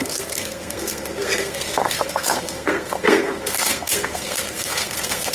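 Parchment paper crinkling and small plastic clicks as cookie cutters are pressed into soft dough and handled: scattered, soft rustles and ticks.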